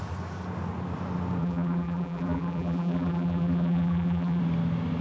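A distant engine hum with a steady low pitch, growing louder toward the middle and easing off near the end.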